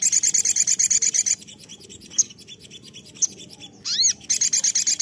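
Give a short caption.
Male olive-backed sunbird singing: a string of sharp, high chirps and short trills.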